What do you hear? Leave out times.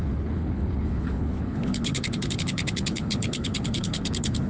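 Steady low rumble of workshop machinery, with light metal clicks and knocks as Caterpillar 3406C connecting-rod caps and bolts are handled.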